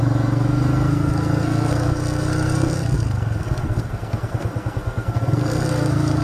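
Yamaha FZ150i's single-cylinder four-stroke engine running as the motorcycle is ridden. The engine note drops about three seconds in to a slower pulsing beat, then picks up again to a steady note near the end.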